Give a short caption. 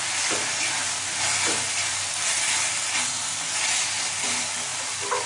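Ground spices frying with onion and tomato paste in mustard oil in a metal kadai: a steady sizzle.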